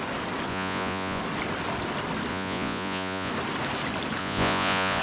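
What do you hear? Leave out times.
Steady rush of flowing river water.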